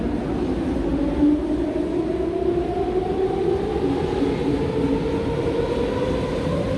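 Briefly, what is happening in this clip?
Metro train pulling out of the station, its electric traction motors giving a whine that rises steadily in pitch as the train accelerates, over the rumble of the wheels on the track.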